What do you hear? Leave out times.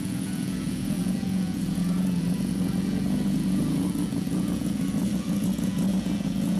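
A vehicle engine running loud and steady close by.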